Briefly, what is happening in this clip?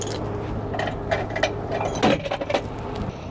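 Tow chains clinking and rattling as they are handled in a chain basket inside a tow truck's tool compartment.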